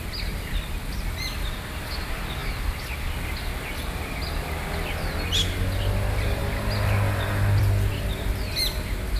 Beitou 復興崗, Taipei City - Early morning streets